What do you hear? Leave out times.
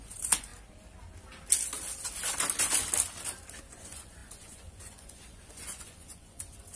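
Ends of bamboo strips being cut off by hand.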